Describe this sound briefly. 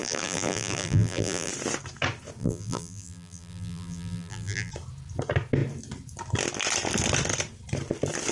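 Tarot cards being shuffled by hand.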